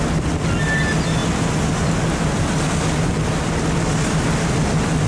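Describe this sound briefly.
Fishing boat's machinery droning steadily, a low hum under a constant rush of sea and wind.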